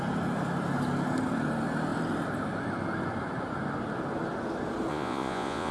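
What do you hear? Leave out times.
City street traffic with bus and car engines running.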